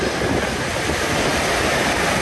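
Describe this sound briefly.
Stormy sea surf breaking on the shore: a deep steady rumble.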